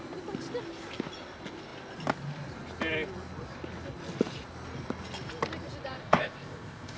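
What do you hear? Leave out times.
Heavy boots stepping up onto and down off a wooden pallet.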